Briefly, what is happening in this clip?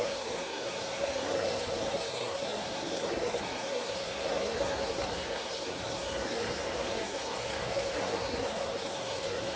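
Upright bagless vacuum cleaner running steadily with a constant motor hum as it is pushed over a hardwood floor.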